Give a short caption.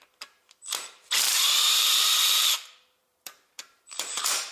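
Cordless power driver with a 10 mm socket spinning out the long camshaft-holder bolts of a Honda R18A 1.8 four-cylinder engine, one bolt after another.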